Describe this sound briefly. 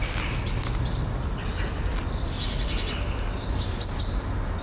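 Small birds chirping over and over in short high trills, over a steady low outdoor rumble.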